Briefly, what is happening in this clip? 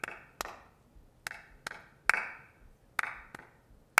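Recording of two people clapping a simple rhythm together with a 78-millisecond delay between them: sharp hand claps in uneven groups of two or three. The tempo is slowing as the delay makes the pair fall apart.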